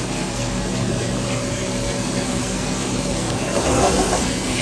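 Steady commercial kitchen noise: a gas range's burners running under pans of sauce simmering, over a low steady hum, a little louder about three and a half seconds in.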